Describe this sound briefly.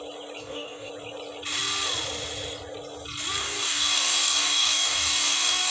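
Huina 1593 RC excavator's small electric gear motors whirring as the boom, arm and bucket move, in stop-start runs.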